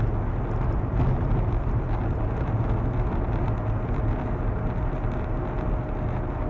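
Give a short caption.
Steady low rumble of tyres, engine and wind from inside a car cruising on a highway, picked up by a dashcam microphone.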